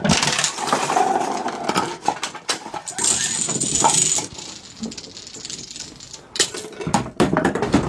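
Dominoes toppling one after another in a chain reaction, a rapid clatter of small clicks and knocks. It thins out about four and a half seconds in, and a few louder knocks come near the end.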